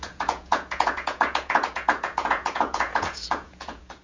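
A small audience applauding, the separate claps of a few people heard distinctly, thinning out near the end.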